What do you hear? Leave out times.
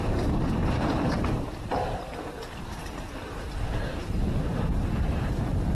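Riding noise from a mountain bike on a dirt trail: a steady low rumble of wind on the camera microphone and tyres rolling over dirt, with a few light clicks and rattles.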